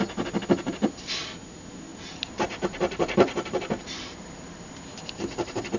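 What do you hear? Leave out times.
Coin scratching the latex coating off an instant lottery scratch ticket, in four quick bursts of rapid scratching strokes.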